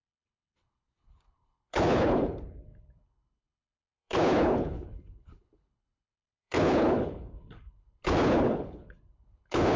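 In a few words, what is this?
rifle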